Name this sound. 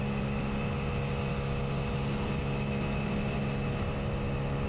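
engine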